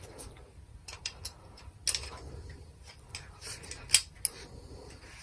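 A scatter of faint small clicks and taps from hand tools being handled, the loudest a little after three and a half seconds in.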